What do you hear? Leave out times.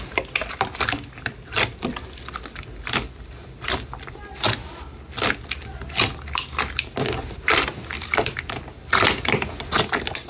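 Soft, thick purple pudding slime squeezed and pressed by hand, giving sharp popping clicks.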